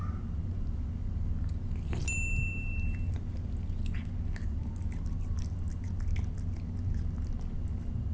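A cat chewing pieces of raw fish and beef, with small wet clicks and smacks over a steady low hum. A short high ping sounds about two seconds in.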